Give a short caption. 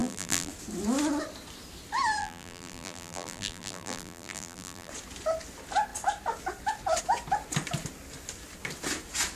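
A litter of puppies whimpering and whining in short high-pitched cries.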